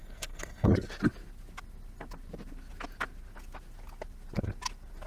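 Plastic parts of a battery speaker and an Echo Dot being handled: a sharp knock about half a second in, a second lighter one just after, then scattered light clicks and taps.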